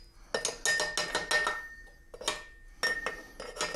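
Hammer lightly tapping the steel column and its collar on a WEN 5-speed benchtop drill press, about fifteen sharp metallic taps with a short ring, coming in quick runs.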